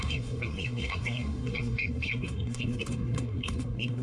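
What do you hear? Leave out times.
Young backyard chickens, a Buff Orpington pullet right at the microphone among them, giving many short high peeps and soft clucks scattered throughout, with a few small clicks. A steady low hum runs underneath.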